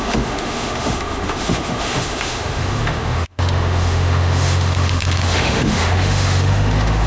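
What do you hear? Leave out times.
Cabin noise of a Mercedes G-Class (Steyr-Puch) off-roader: engine running while it drives over rough rocky ground, with frequent short knocks and rattles.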